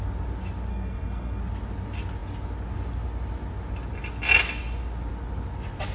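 Small metal clicks and clinks of bolts, nuts and washers being handled for mounting a battery, with one sharper clink about four and a half seconds in, over a steady low hum.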